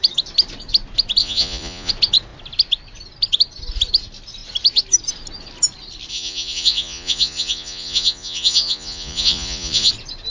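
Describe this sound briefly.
European goldfinch singing: a long run of fast, high twittering chirps and trills.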